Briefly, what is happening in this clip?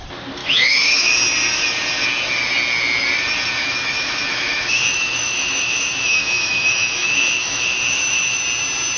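Power tools working metal.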